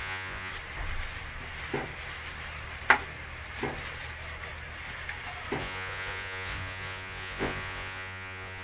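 Pork belly pieces sizzling in a stainless steel pan with soy sauce and a little water, while a spoon stirring them scrapes and knocks against the pan every second or two. The sharpest knock comes a little under three and a half seconds in.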